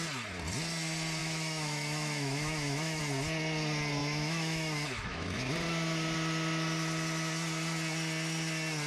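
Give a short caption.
Stihl TS410 two-stroke petrol cut-off saw with a metal-cutting disc, running at full throttle through 2-inch-thick steel.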